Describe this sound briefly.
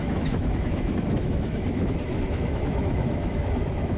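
Harz narrow-gauge steam train rolling along the track, heard from aboard a coach: a steady rumble and rattle of wheels and carriages.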